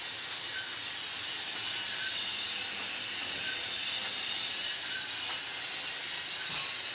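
Metal lathe running steadily with a tractor flywheel spinning in its chuck for facing, a continuous mechanical hum with a high whine. A faint short chirp repeats about every second and a half.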